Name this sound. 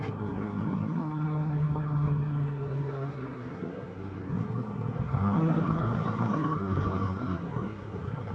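backhoe loader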